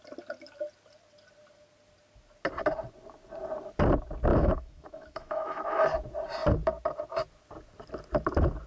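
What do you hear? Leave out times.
Underwater pool sound.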